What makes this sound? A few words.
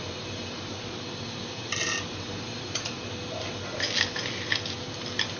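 frying dal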